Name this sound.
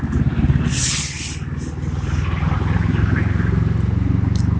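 microphone noise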